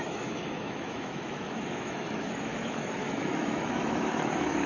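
Steady noise of dense road traffic, mostly motorcycle engines with cars and vans, passing on a busy multi-lane road.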